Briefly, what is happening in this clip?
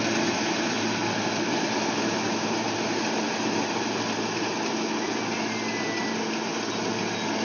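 Kubota DC-70G combine harvester's diesel engine running steadily at a constant working speed while it cuts rice.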